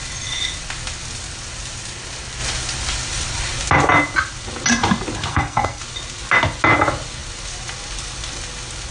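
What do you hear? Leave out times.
Chow mein noodles stir-frying in a wok, sizzling as they are tossed and stirred, with sharp knocks and clacks of a utensil against the pan.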